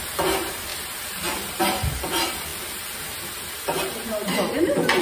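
Cauliflower rice sizzling and steaming on the hot steel flat-top of a Blackstone griddle, just wetted with olive oil and water, while a spatula scrapes and stirs it in short irregular strokes.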